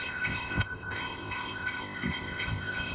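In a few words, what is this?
crossing bell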